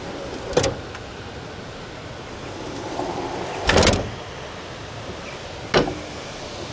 Sound effects > Objects / House appliances
250629 Albi Belvédère du Pont Vieux - VR binoculars - MKE600
Subject : Foley recordings of the "binoculars" (actually a screen thing) in Albi. Date YMD : 2025 June 29 Sunday Morning (07h30-08h30) Location : Albi 81000 Tarn Occitanie France. Sennheiser MKE600 with stock windcover P48, no filter. Weather : Sunny no wind/cloud. Processing : Trimmed in Audacity. Notes : Tips : With the handheld nature of it all. You may want to add a HPF even if only 30-40hz.
City, 2025, 81000, MKE600, Shotgun-mic, tourist-googles, cling, Sunday, Albi, Occitanie, manipulation, Morning, clang, June, Hypercardioid, tourist-telescope, France, Tarn, Outdoor, Early-morning